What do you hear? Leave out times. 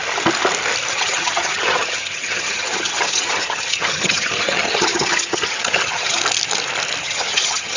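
Running water pouring into a plastic bucket full of leaves and splashing as hands rub and rinse the leaves and stems, a steady gushing sound.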